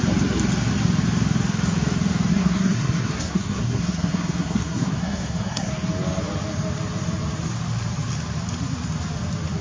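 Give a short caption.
Steady outdoor background din: a low hum with indistinct voices, without any clear single event standing out.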